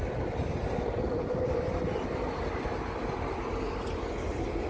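Diesel engines of heavy excavators running steadily, a continuous low drone with a faint steady hum.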